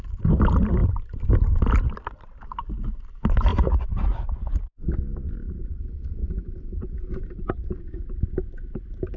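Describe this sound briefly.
Water sloshing and splashing close to the microphone while fishing in the water.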